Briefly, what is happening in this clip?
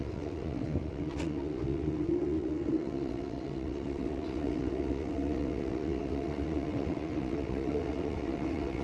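Tokyo Metro 6000 series electric commuter train heard from inside the car as it pulls away and runs: a steady rumble of wheels on the track with a held hum from the traction motors, rising slightly in pitch early on as it accelerates.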